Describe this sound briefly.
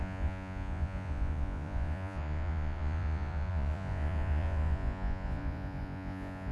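Caterpillar M316D wheeled excavator's diesel engine running with its hydraulics working as the boom is lowered.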